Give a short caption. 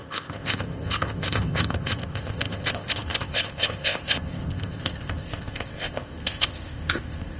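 Metal hand tools clicking and clinking on the bolts of a sawmill bearing and gearbox being taken apart.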